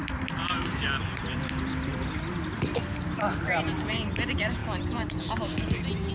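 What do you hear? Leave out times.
Roundnet game play: sharp smacks of the small rubber ball being hit by hand and bouncing off the net, a few of them loud, over distant voices and a steady low outdoor background.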